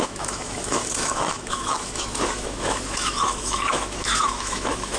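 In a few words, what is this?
ice crunching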